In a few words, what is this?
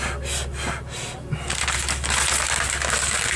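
paper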